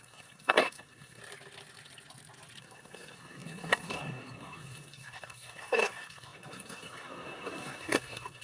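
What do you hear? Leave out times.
Dishes being washed by hand under a tap.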